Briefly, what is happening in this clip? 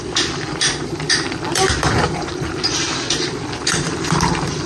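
Metal spoon clinking and scraping irregularly against a metal pot as mixed vegetables are stirred, over a steady hiss.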